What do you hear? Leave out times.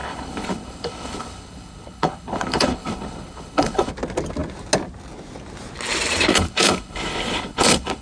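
Plastic dashboard trim and wiring of a BMW Z4 being handled during reassembly: scattered light clicks, taps and knocks.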